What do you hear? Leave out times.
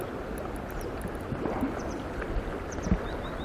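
Steady rush of a shallow mountain stream running over stones.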